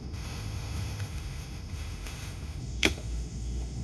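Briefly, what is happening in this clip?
Steady high chirring of forest insects.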